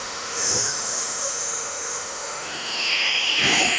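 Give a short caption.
Water spray from a rinse wand hitting a car's wet paint: a steady hiss that swells louder a couple of times.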